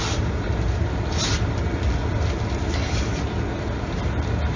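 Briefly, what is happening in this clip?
Steady low rumble of room noise, with a few brief soft rustles.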